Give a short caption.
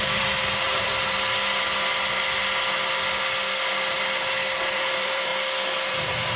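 Experimental noise improvisation on amplified violin and a rack of mounted metal wheels: a dense, steady wash of noise over several held drone tones.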